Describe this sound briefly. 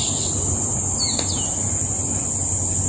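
Steady, high-pitched drone of insects in tropical forest, with a couple of faint short chirps.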